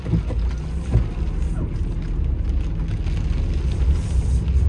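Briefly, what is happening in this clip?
Rain and strong wind on a small car heard from inside it.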